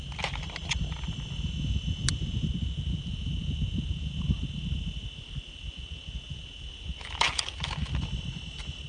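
Low wind rumble on an outdoor microphone under a steady high-pitched whine, with a few light clicks and rustles of small fishing gear being handled, the loudest cluster near the end.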